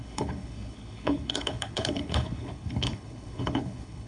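Plastic LEGO pieces clicking and tapping as a 2x4 plate is fitted and pressed onto a brick build: a scatter of small, sharp, faint clicks, bunched together about halfway through.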